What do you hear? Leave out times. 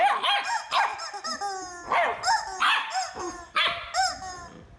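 Welsh corgi puppy barking and yipping in rapid runs of short, high-pitched calls, excited play-barking while it lunges at a toy, with two short breaks.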